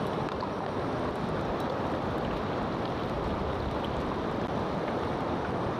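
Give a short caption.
Butter melting and sizzling in a hot cast iron skillet: a steady hiss with a few small scattered pops.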